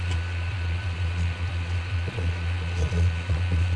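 Steady low hum with a few faint scrapes and light taps of a plastic palette knife scooping texture paste from a foam plate and smearing it onto the canvas.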